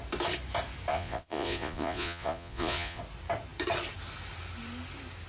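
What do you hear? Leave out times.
Metal spatula stirring and scraping shredded sweet potato around a wok, over a steady sizzle and bubbling and a low hum.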